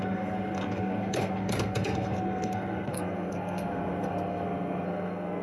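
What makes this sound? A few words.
door latch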